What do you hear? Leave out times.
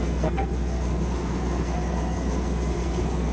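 Helicopter engine and rotor noise heard from inside the cabin.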